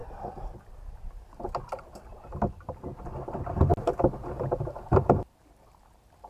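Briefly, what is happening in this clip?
Fishing boat on the water.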